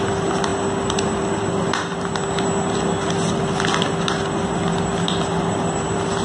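Newspaper being handled and pressed flat on a tiled floor: light rustling with a few sharp clicks and taps, the loudest about one and a half seconds in, over a steady low hum.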